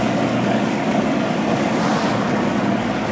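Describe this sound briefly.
Steady engine and road noise inside the cabin of a moving car, a low hum with a few brief hissing swells.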